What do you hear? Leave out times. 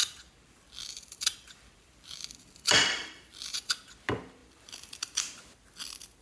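Small yellow-handled scissors snipping repeatedly through dry orange craft fibre, about a dozen short, sharp cuts.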